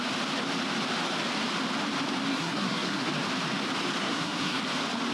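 Water rushing steadily over a water wheel and along a river, loud and even, with a wavering low churn underneath.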